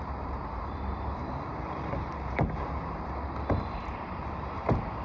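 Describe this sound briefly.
Peel-and-stick butyl flashing tape being handled.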